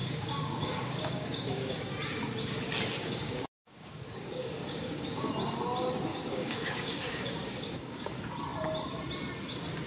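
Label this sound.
ambience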